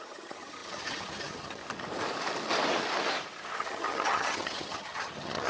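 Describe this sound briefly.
Skis scraping and carving over packed snow on a downhill run.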